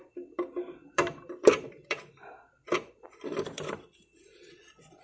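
Aluminium CVT cover of a Yamaha NMAX scooter being knocked and pressed onto the engine case by hand: about seven sharp knocks and clunks over four seconds, the loudest about one and a half seconds in.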